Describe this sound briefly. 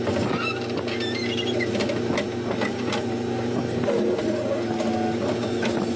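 Backhoe loader's diesel engine running under load, heard from inside the cab: a steady drone with several held tones, and scattered clicks and knocks as the levers are worked and the backhoe arm digs.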